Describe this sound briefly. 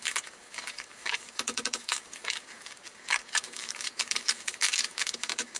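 Block of soft chalk being crushed and broken apart by gloved hands.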